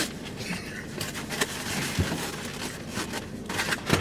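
Foam takeout clamshell container being handled, with rubbing, crackling creaks and scattered clicks.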